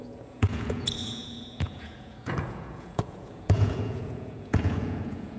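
Basketball bouncing on a hardwood gym floor: about six sharp thuds at uneven intervals, the loudest about three and a half seconds in, with a brief high squeak about a second in.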